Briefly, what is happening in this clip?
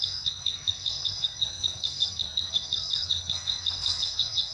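A loud insect chorus: a fast, even pulsing trill with a steady high whine running above it.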